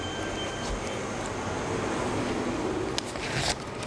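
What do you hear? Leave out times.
Steady background noise of a shop counter with street traffic in it.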